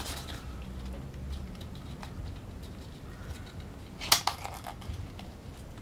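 Folded paper card of a Foldscope paper microscope handled and pressed down by hand: faint paper rustling and small ticks, with one sharp click about four seconds in.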